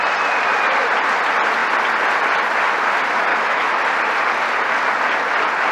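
A large seated audience applauding, a steady sustained round of clapping that holds at an even level throughout.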